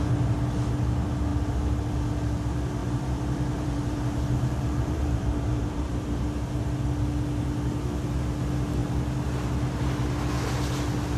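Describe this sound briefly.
Steady machinery drone of an offshore oil platform: a constant low hum with one unchanging tone, over sea water washing around the platform's lower deck and some wind on the microphone.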